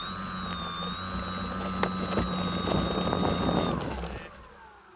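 RC biplane's motor and propeller, heard from the plane's onboard camera, holding a steady high whine at high throttle with rushing air. About four seconds in it winds down in pitch and fades away.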